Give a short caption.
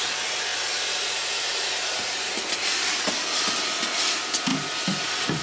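Vacuum cleaner running steadily.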